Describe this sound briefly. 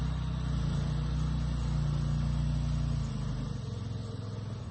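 Engine of a stripped-down pickup truck working its way over a dirt mound off-road, held on steady throttle.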